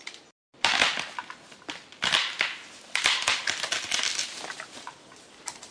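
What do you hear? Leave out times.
Dry dead wood being snapped and broken by hand.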